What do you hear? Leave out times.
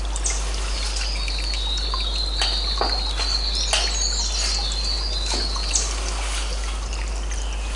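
Small mountain stream trickling and pouring over rocks, with a steady low rumble underneath.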